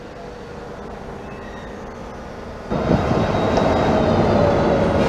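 Railway coaches rolling slowly with a low rumble and a faint steady tone. About three seconds in, the sound jumps louder to an electric locomotive's running noise: a steady drone with a slowly falling whine.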